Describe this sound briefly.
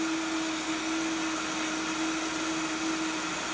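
Vitamix 5200 blender with water in the jar switched up to max power.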